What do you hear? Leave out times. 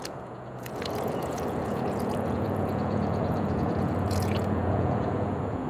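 Crinkling plastic packaging with sharp clicks and squishes as food is squeezed out of a vacuum pack.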